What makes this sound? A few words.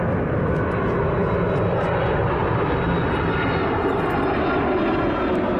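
jet airliner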